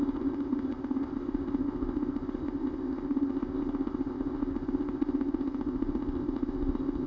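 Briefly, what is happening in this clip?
Motorcycle engine running steadily, close to a bike-mounted camera, with a few sharp clicks.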